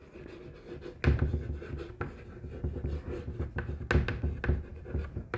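Someone writing by hand: a pen scratching across a writing surface in a run of short, irregular strokes, starting about a second in.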